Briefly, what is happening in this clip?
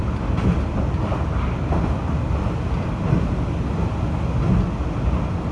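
Kanto Railway KiHa 2400 diesel railcar under way, heard from aboard: the steady rumble of the diesel engine and wheels on rail.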